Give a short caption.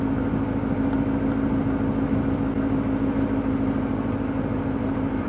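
Car engine and road noise heard from inside the cabin: a steady low hum that does not change.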